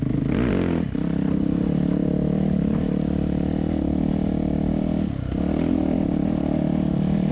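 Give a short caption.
Yamaha YZ450F single-cylinder four-stroke dirt bike engine running under load on a trail, revs rising and falling with the throttle.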